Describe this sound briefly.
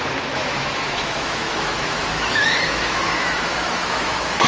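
Steady rushing noise throughout.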